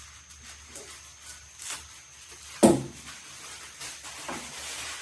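Handling noises: a few light clicks, a single solid knock about three seconds in, and a soft rustle near the end.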